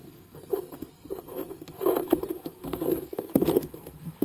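Hands working a 2014 Cabrinha kite bar's safety release close by: rustling of line and elastic with scattered light clicks and scrapes of the plastic and metal release parts, busiest in the middle to later part.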